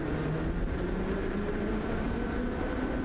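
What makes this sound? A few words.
subway train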